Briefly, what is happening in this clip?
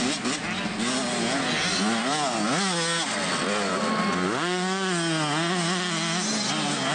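Several motocross bikes racing, their engines revving up and down over one another in constantly shifting pitch.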